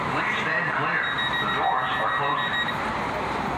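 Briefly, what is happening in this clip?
Steady rumble of a light-rail train and freeway traffic around a car standing at an elevated station.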